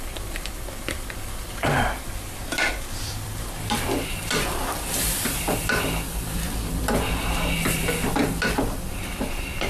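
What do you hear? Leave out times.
Wooden spatula stirring shrimp and squid in a sizzling chili-paste sauce in a nonstick wok.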